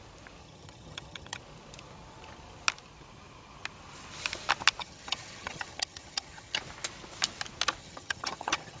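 Scattered sharp clicks and ticks, a few in the first half, then coming quickly, several a second, from about four seconds in until near the end.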